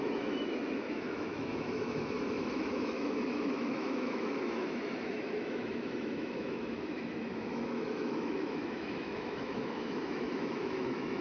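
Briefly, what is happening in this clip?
Freight trains passing.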